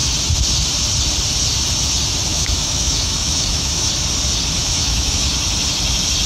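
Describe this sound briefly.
Steady high-pitched chorus of insects, over a low rumble.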